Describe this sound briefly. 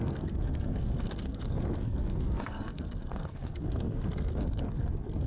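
Downhill mountain bike rattling and crunching over a rocky trail at speed, with wind rushing over the microphone and many small knocks from the stones.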